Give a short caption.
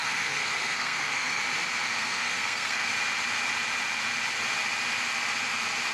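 Hand blender motor running on a chopper bowl, blending bananas into a paste.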